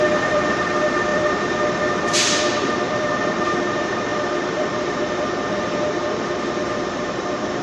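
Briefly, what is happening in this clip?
An electric passenger train pulling out of an underground station.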